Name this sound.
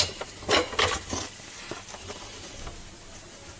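bench vise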